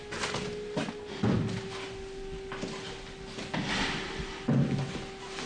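Knocks and thumps of a wooden chair being moved as someone sits down at a desk, the two loudest about a second in and near the end. A steady held tone runs underneath.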